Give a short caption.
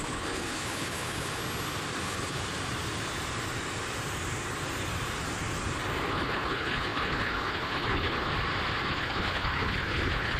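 Kingtech K320 G4+ model turbojet running hard on a bicycle.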